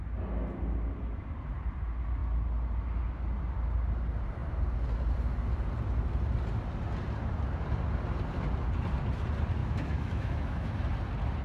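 A Carter CT10 mini excavator's small diesel engine running steadily, growing louder and fuller from about four and a half seconds in.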